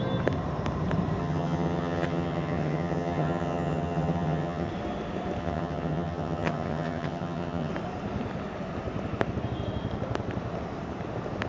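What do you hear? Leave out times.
Rain and traffic on wet city roads, a steady wash of noise.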